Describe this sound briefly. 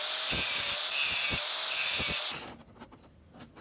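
Power saw cutting steel square tubing in three separate runs, a loud hissing cut over a steady, slightly wavering whine, each run starting and stopping abruptly.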